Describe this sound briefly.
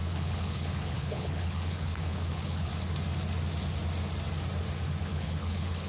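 Green peas and meat frying in a wok over a gas burner, sizzling steadily, with the low, even rumble of the gas flame beneath.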